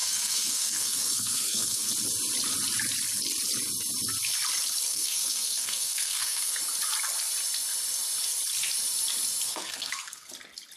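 Kitchen faucet running steadily, water pouring over a circuit board held under the stream and splashing into the sink. The flow stops about nine and a half seconds in.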